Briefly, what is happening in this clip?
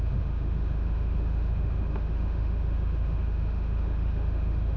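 Towboat's engine idling steadily, a constant low hum with no change in speed.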